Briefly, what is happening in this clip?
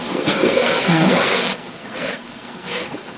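A Mac Pro tower's aluminium case scraping and rubbing as it is slid across a desk, with clothing rustle.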